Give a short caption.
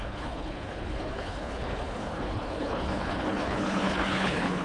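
Car driving, with a steady rumble of engine and tyres and wind buffeting the microphone.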